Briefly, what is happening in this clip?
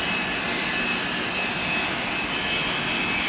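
Steady background drone of room noise.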